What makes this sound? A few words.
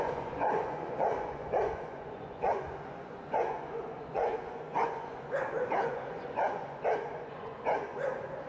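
dog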